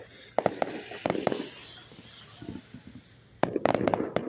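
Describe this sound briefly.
Fireworks display.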